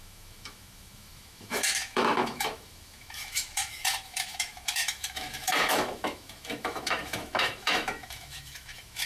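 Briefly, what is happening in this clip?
Scattered clicks, taps and light metallic clatter of hand tools and small wiring parts being handled while wires are disconnected, coming in short bursts with quieter gaps between.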